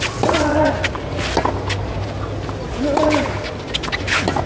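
Tennis rally on a clay court: four racket strikes on the ball about a second and a half apart, two of them with a player's short grunt.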